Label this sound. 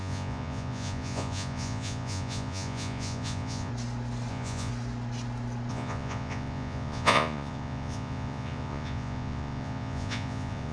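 reamer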